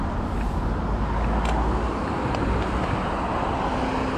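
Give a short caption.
Steady rushing wind and road noise on an action camera's microphone while riding a road bike.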